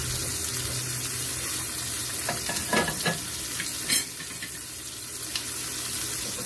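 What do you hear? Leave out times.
Chuck steak and mushrooms sizzling steadily in hot beef tallow in a frying pan.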